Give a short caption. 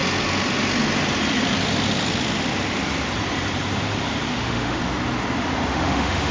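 Road traffic: a car's engine rises in pitch as it accelerates past, picking up again after a gear change.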